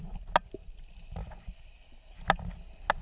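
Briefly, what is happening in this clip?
Muffled underwater sound: a low rumble of moving water with several sharp clicks scattered through it.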